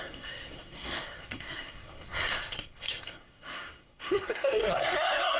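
A woman breathing hard, with heavy breaths and gasps, then voice sounds near the end.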